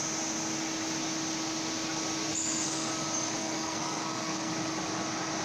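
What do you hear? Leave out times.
Steady running noise of a 100 mm skew rolling mill for steel balls: a constant low hum from its drive under a steady high hiss.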